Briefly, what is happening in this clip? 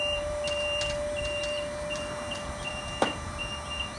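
Electric hydraulic pump motor of a Skyjack 3219 scissor lift whining as the platform is raised, with the lift's rapid motion-alarm beeping alongside.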